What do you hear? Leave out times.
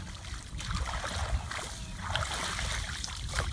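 Shallow muddy water sloshing and splashing as people wade and handle a bamboo fish trap in a flooded rice paddy.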